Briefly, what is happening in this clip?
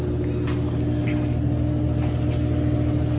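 Steady low hum with a fainter higher tone held over it, and a few faint soft taps as the dough rolls are set into a glass pan.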